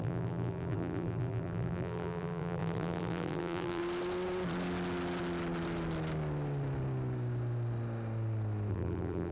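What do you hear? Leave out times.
Vehicle engine heard from on board, revving up and easing off again and again over the stretch, several rises and falls in pitch, as it accelerates and slows along a winding road. A rushing noise swells each time the revs climb.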